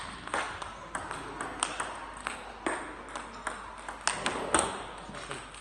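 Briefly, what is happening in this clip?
Table tennis balls in a multiball backhand drill.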